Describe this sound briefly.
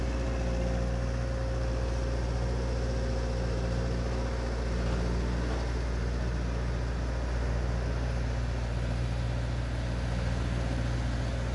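Diesel engine of a Bomag single-drum road roller running steadily close by, a deep, even machine hum.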